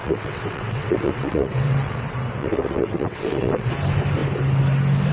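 Street traffic: a vehicle engine's steady low hum that sets in about one and a half seconds in, over wind on the microphone.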